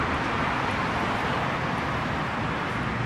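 Steady road traffic noise, an even rush of passing cars with no single vehicle standing out.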